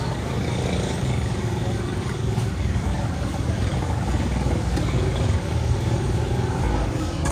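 Steady traffic noise with engines running.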